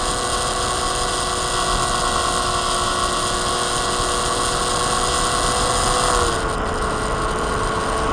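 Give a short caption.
A micro RC plane's electric motor and propeller whine steadily, heard from the onboard camera under heavy wind rush on the microphone.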